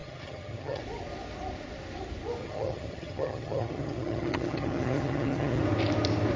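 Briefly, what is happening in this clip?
Approaching diesel locomotive.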